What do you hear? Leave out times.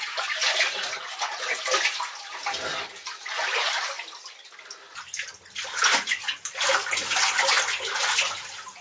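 Water splashing and sloshing as a person moves through a bamboo-lined pool.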